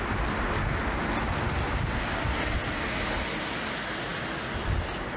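Wind buffeting an outdoor microphone: an uneven low rumble over a steady broad hiss of background noise.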